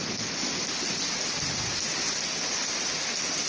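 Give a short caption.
Steady heavy rain of a monsoon thunderstorm, an even hiss of downpour.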